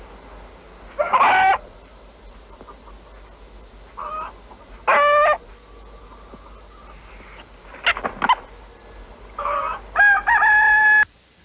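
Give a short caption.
Domestic chickens calling.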